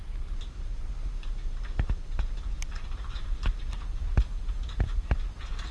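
Footsteps on stone steps and paving: irregular sharp clicks, roughly one or two a second, over a low steady rumble.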